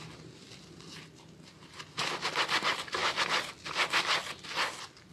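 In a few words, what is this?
sponge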